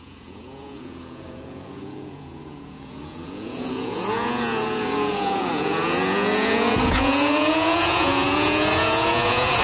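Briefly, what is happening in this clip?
Sport motorcycle engines idling and revving as the bikes pull away.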